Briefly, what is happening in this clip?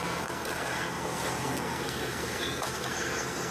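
A vehicle engine idling steadily.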